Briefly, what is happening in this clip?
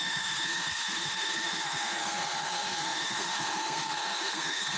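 HIGHTEX S700 hot air welding machine running, sealing a tape over a butt seam: a steady hiss of hot air from the welding nozzle with a high, even whine from the machine.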